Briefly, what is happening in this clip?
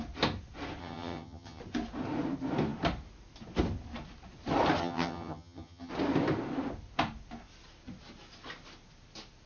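A wooden drawer box sliding on metal drawer runners in a cabinet carcass, pushed in and pulled back several times: repeated knocks and clicks with stretches of sliding rub as it is fitted onto the runners.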